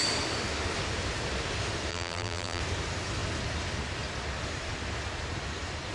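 Freight train cars rolling away on the rails, a steady rumble with a thin wheel squeal that fades out about half a second in.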